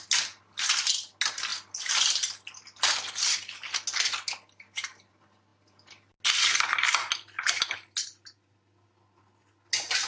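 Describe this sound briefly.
Oyster shells and crabs clattering and scraping against a steel wok and a perforated metal skimmer as they are scooped out, in a run of rattling bursts broken by a couple of pauses. A faint low hum runs underneath.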